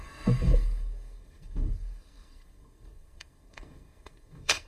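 Handling bumps and rustling, then a few separate sharp clicks and knocks, the loudest near the end, as a socket wrench on an extension bar is fitted to the float bowl nut of a lawnmower carburettor.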